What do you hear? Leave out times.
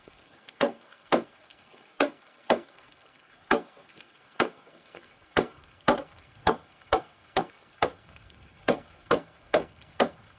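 A blade chopping into a green bamboo pole to notch it.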